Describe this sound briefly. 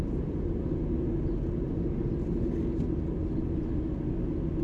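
Car driving on an asphalt road, heard from inside the cabin.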